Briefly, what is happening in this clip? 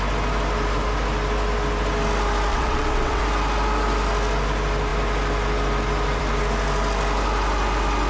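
Universal U650 tractor's four-cylinder diesel engine running steadily under load while pulling a four-furrow plough, heard from inside the cab.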